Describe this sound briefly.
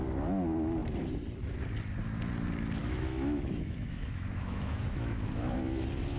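Enduro motorcycle engine heard from a camera mounted on the bike, its pitch rising and falling over and over as the rider opens and closes the throttle on a rough dirt track, over a heavy low rumble.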